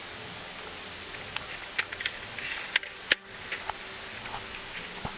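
Steady background hiss with scattered light clicks and a brief rustle. Two sharp clicks about two and a half seconds in, half a second apart, are the loudest sounds.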